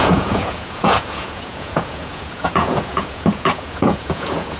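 Packing tape on a cardboard box being cut with scissors while the box is handled: a string of short, irregular clicks and snaps.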